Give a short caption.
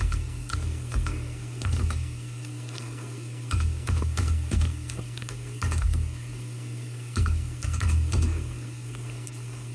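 Computer keyboard being typed on: faint key presses in short irregular runs with pauses between them, over a steady low hum.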